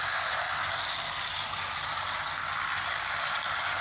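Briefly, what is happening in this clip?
Battery-powered toy train running along its plastic track.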